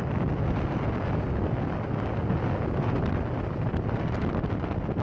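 Strong wind buffeting the microphone in a steady low rumble, with surf breaking on a beach underneath.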